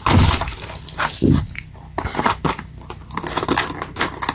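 Plastic shrink-wrap crinkling and a small cardboard box being handled and its end flap opened: a couple of louder rustles in the first second and a half, then quiet scattered rustles and taps.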